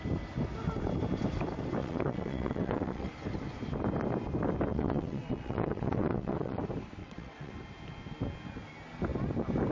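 Wind buffeting the microphone in gusts, over the faint steady drone of a radio-controlled model aircraft's engine flying overhead; the buffeting eases for a couple of seconds about seven seconds in.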